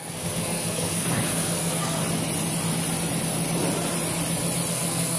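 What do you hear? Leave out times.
NORFO B35 fish portioning machine running: a steady mechanical hum with a high-pitched whine above it as the conveyor carries a salmon fillet toward the scanner.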